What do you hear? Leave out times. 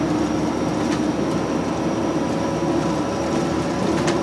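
Inside a 2001 New Flyer C40LF transit bus under way.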